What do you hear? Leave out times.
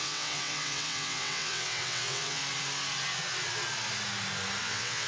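Mercedes-Benz trial truck's engine revving up and easing off again and again as the truck crawls over rocks and tyres and climbs a muddy slope.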